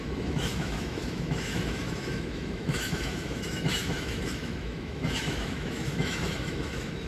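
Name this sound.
freight train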